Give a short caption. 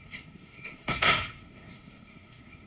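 A metal fork clinking and scraping against a plate.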